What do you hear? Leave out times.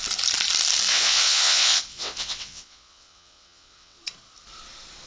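Sliced shallots and dried red chillies frying in hot oil in an iron kadai.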